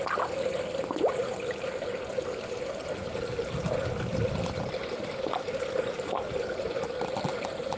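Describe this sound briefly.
Steady trickling, splashing water in a koi pond.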